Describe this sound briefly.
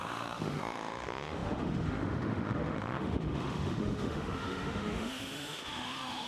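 Dirt bike engine revving up and down as it accelerates and corners on a dirt track, its pitch rising and falling repeatedly.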